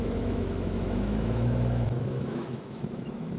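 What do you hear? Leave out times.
Mercedes-Benz truck's diesel engine running, heard from inside the cab as the truck is driven at low speed.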